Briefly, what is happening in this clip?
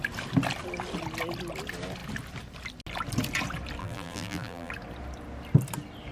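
Water sloshing and splashing in a stainless steel bowl as hands rub and turn vegetables in it to wash them: a busy, irregular run of small splashes.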